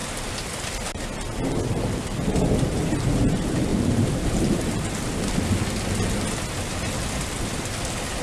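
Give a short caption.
Steady rain falling on wet ground, an even hiss of drops.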